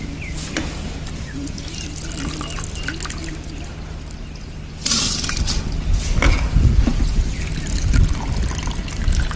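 Steaming biryani gravy in a large aluminium pot, with handfuls of cooked rice dropping into the liquid and pattering on it. The sound gets louder about four and a half seconds in.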